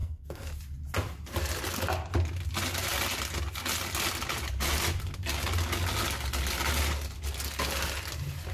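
Clear plastic bag crinkling and rustling in irregular bursts as a spinning reel is pulled out of it and unwrapped.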